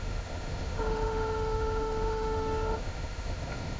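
Telephone ringback tone heard over the line while a call rings unanswered: one steady two-second ring starting about a second in, followed by a faint click.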